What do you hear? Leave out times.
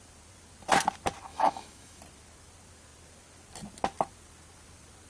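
Kitchen knife chopping through raw carrots onto a cutting board.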